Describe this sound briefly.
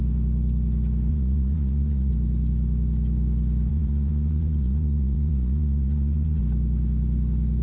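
A swordfishing boat's engine running steadily under way: a loud, low drone.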